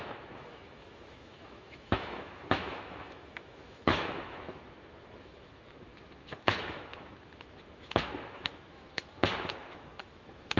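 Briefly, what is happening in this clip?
Aerial firework shells bursting one after another.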